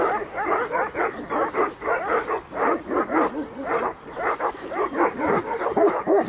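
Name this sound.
dog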